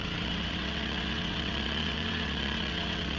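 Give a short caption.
Honda single-cylinder pressure-washer engine running hard with beer in its crankcase instead of oil and its throttle held open. Its speed sags and picks back up several times.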